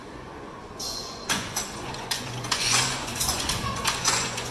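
Power loom starting up: a short hiss about a second in, then the mechanism's clatter begins and runs on as rapid, irregular knocking over a steady low hum.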